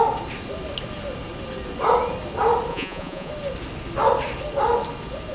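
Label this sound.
dove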